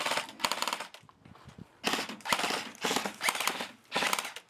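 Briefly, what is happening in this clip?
Airsoft rifles firing rapid full-auto bursts, a fast clatter of shots.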